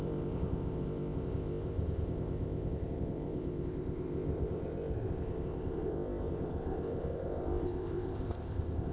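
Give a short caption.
Kawasaki Ninja ZX-10R's inline-four engine under way.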